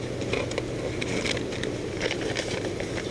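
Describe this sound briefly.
Food packaging handled by hand: crinkling, tearing and small clicks and scrapes as a can and a packet are handled and opened.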